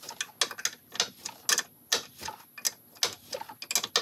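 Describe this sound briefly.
Wrenches clicking and clinking on a bolt and nut in short, irregular clusters of strokes as the nut is turned to press an alignment pin into its hole.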